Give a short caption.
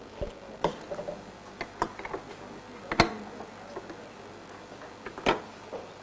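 Scattered light knocks and clicks of kitchen items being handled on steel shelving.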